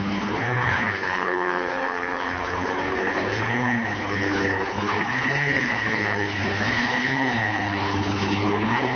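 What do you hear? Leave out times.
Small engine of a radio-controlled model speedboat running at speed, its pitch rising and falling again and again as it races and turns on the water.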